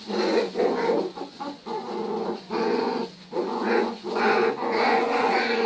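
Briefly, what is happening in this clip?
Several puppies growling and yapping at each other as they play-fight.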